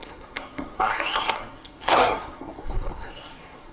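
Screen-printing squeegee dragged across the ink-flooded mesh screen, giving short scraping strokes that rise and fall in pitch. There is a sharp knock about halfway through and a heavy thud just after, from the squeegee and wooden frame being handled on the press.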